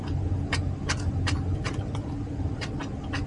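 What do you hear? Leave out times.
Baby chicks moving about in a plastic brooder tote: faint, irregular taps and clicks, with two short scratchy rustles, over a steady low hum.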